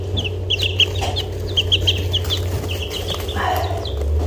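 Young chicks, about two and a half weeks old, peeping in quick runs of short high chirps.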